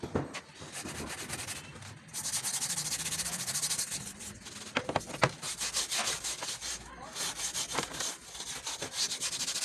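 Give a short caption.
Steel wool scrubbing the rusty iron blade of a bill hook in a shallow tray of liquid.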